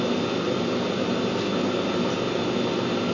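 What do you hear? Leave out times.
Metal lathe running slowly in low gear at 45 RPM, lead screw turning and half nuts engaged, as the carriage feeds the threading tool through a light first screw-cutting pass: a steady mechanical hum.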